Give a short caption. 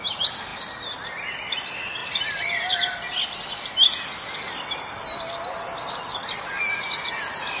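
A chorus of small birds chirping and twittering, many short calls and trills overlapping throughout over a steady background hiss.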